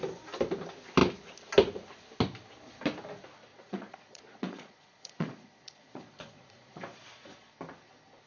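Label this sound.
footsteps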